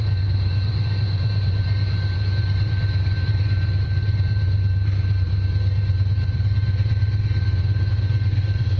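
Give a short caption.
Canadian Pacific diesel locomotives approaching, a low engine rumble growing steadily louder, with steady high-pitched tones over it throughout.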